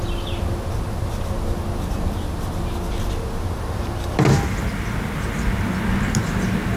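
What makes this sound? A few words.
knock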